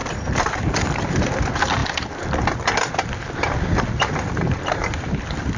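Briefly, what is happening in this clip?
Mountain bike riding fast down a rough rocky dirt trail: tyres crunching over stones and gravel, with a steady stream of sharp rattles and knocks from the jolting bike, over a low rumble of wind on the microphone.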